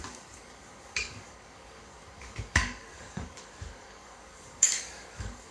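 Irregular sharp knocks and clicks from a steel tire iron and plastic rim savers against a steel ATV rim as the tire's bead is levered over the rim edge. There are about eight of them, the loudest about two and a half seconds in.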